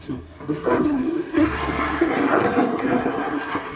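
Toilet flushing: a rush of water starts about a second in and dies away near the end.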